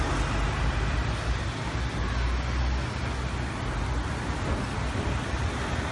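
Busy city street traffic: a steady rumble of car and taxi engines and tyres, cutting in suddenly at the start.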